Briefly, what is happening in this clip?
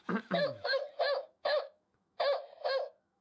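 Plush robot husky toy dog barking through its small speaker: a quick run of about eight short, high yelps, most falling in pitch.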